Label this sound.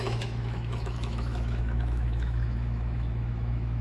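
pouring liquid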